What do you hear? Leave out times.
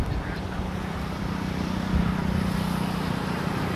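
Domestic ducks quacking now and then from a flock on the water, over steady road traffic noise.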